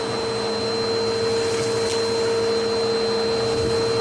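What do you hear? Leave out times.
Bissell vacuum cleaner running with a steady motor whine.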